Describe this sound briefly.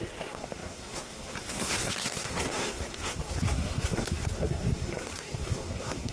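Handling noise around a mortar crew in dry grass: rustling of gear and boots.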